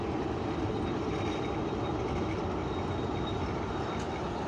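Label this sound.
diesel locomotive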